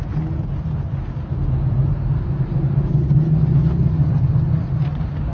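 Car engine running with a steady low rumble, heard from inside the cabin.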